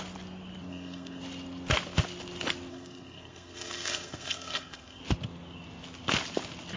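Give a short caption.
Sharp cracks of wooden sticks being struck, five at irregular intervals.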